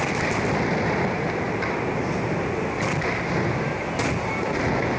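Fireworks display: a few faint bangs and crackles from bursting shells, about four, over a steady loud rushing roar.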